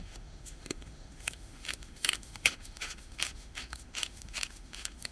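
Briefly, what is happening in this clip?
Hand-twisted seasoning grinder bottle grinding.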